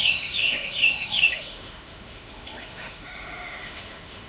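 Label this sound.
bird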